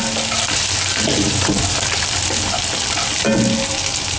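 Nuts and seeds frying in melted butter in a pan, a steady sizzle, with a few short scrapes and knocks of a plastic slotted spatula stirring them, the loudest about three and a half seconds in.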